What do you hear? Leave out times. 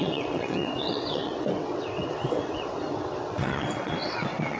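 Birds singing, with repeated short warbling chirps, over a few light knocks and clicks from handling on a boat deck.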